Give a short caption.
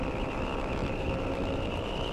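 Big motorcycle's engine running at a steady highway cruise.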